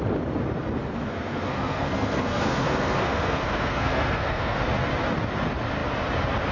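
Twin Pratt & Whitney F119 turbofans of an F-22 Raptor running up to full afterburner for takeoff. The jet noise is loud and rushing, and grows stronger about one and a half seconds in.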